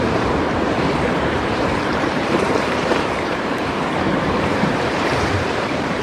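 Sea washing against a rocky shore: a steady rush of surf, with some wind on the microphone.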